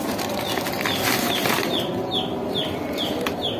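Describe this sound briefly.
Small birds chirping in quick, repeated short high notes that fall in pitch, with occasional crackles of a plastic bag being handled.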